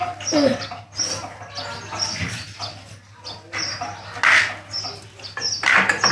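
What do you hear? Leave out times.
Irregular metallic clinks and knocks of hand tools working on a motorcycle.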